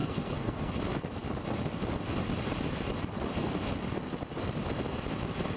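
Heavy wind buffeting the camera microphone on a motorcycle riding at expressway speed in strong gusty wind: a dense, low rumbling rush that keeps rising and falling.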